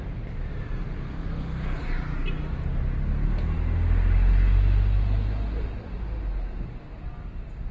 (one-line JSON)
{"title": "中山區新喜里, Taipei City - In the Street", "date": "2014-02-15 17:35:00", "description": "walking In the Street, Traffic Sound, Binaural recordings, Zoom H4n+ Soundman OKM II", "latitude": "25.07", "longitude": "121.53", "timezone": "Asia/Taipei"}